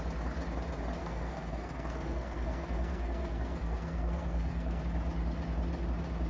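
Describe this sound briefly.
Leyland diesel engine of a vintage London Routemaster double-decker bus idling steadily.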